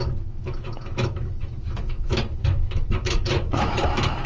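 Light, irregular metallic clicks and ticks of a bolt being threaded by hand and then turned with a 5 mm hex key in the metal bearing cover at the centre of a dryer drum.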